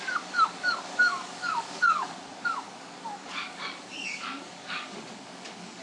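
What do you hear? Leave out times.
West Highland white terrier puppy whimpering.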